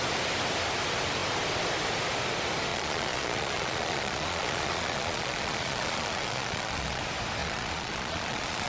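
Water rushing steadily along a narrow irrigation channel, an even, unbroken hiss.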